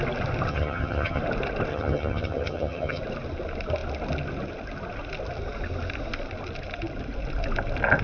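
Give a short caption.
Scuba divers breathing through their regulators underwater, heard muffled through a camera's underwater housing.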